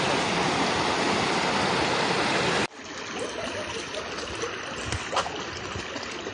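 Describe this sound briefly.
Rocky mountain stream rushing between boulders, a steady noise of running water.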